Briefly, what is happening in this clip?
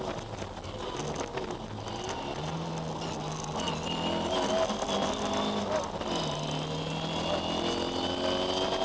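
Historic Ford Escort rally car's engine heard from inside the cabin at full stage pace, revving hard. Its pitch climbs again and again and falls back sharply several times as the car is driven through the stage.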